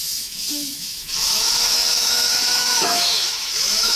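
Small electric motor of a corded-remote toy CAT forklift running as the toy drives, a steady whine that starts about a second in and rises and falls in pitch at its start and end, with a sharp click near three seconds.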